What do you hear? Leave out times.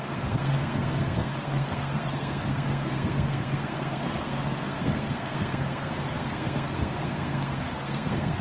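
A steady low mechanical hum with an even rushing air noise, of the kind a running electric fan makes.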